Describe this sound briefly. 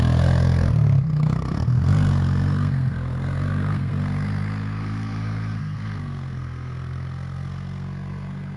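ATV engine revving up and down as the quad spins donuts on snow, its note rising and falling with the throttle.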